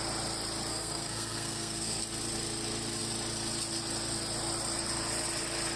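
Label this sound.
mulcher engine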